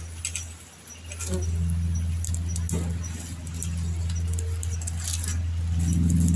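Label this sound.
campfire kindling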